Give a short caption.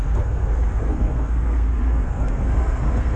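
Wind buffeting the microphone of a GoPro mounted on a moving road bike, a loud steady low rumble, with road noise from the ride underneath.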